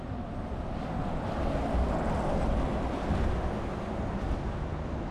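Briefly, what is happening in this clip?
A vehicle passing by in city traffic.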